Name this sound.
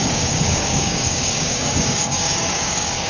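hiss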